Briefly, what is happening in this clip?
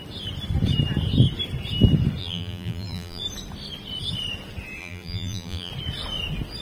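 Birds chirping: many short, high calls repeating throughout.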